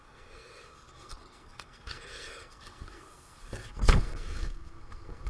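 Soft rustling and handling of items being unpacked. About four seconds in comes a heavy thump followed by a low rumble that fades over about a second and a half.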